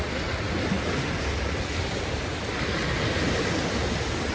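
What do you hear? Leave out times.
Small waves washing in on a pebble beach: a steady wash of surf.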